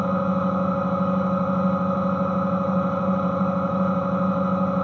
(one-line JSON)
{"title": "Mont-Saint-Guibert, Belgique - The dump", "date": "2016-10-02 11:10:00", "description": "This factory is using biogas in aim to produce energy. Gas comes from the biggest dump of Belgium. Recording of a biogas generator, using contact microphone placed on a valve.", "latitude": "50.65", "longitude": "4.61", "altitude": "122", "timezone": "Europe/Brussels"}